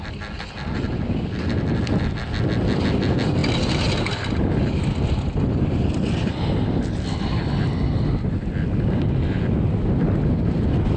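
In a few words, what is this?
wind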